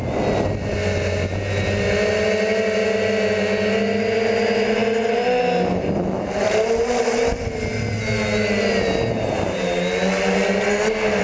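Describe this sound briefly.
DJI F450 quadcopter's motors and propellers whining, heard from the GoPro on board, the pitch sliding up and down as the throttle changes. There is a steady rush of wind noise underneath.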